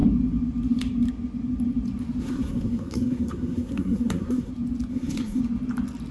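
Clear slime being kneaded, folded and stretched by hand: faint sticky squelches and small clicking pops, the clearest one near the start, over a low steady hum.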